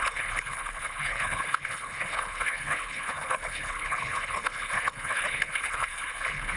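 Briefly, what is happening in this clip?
Water rushing and splashing along the hull of a Laser sailing dinghy as its bow cuts through choppy water at speed, with wind buffeting the microphone; a steady, loud rush.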